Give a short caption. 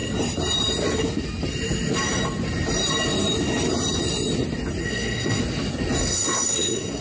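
Amtrak Auto Train's bilevel Superliner cars rolling past at speed: a steady rumble of wheels on rail with irregular clicks as the wheels cross joints and the crossing. Over it a grade-crossing warning bell rings again and again.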